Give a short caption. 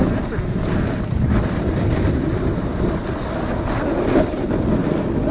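Wind rushing over the camera microphone while riding fast down a snow slope, a steady rumbling buffet that swells and eases.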